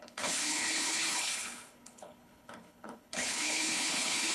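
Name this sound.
electric screwdriver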